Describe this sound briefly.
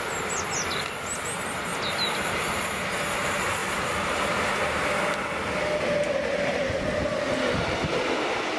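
A long freight train of loaded hopper wagons rolling past close by, a steady rolling rumble of wheels on rail, with faint high wheel squeal at times on the curve.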